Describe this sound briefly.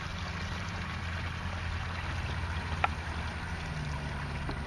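Lake water poured from a plastic 5-gallon bucket through a cloth pre-filter into another bucket.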